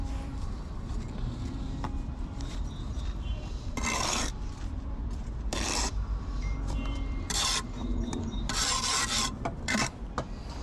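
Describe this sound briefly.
Bricklaying trowel scraping and cutting mortar, with sharp taps and knocks as bricks are laid, coming in irregular succession. There are several longer scrapes and many short clicks.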